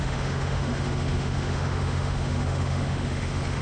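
Diesel engine of a Grove mobile crane truck running steadily, a low even hum.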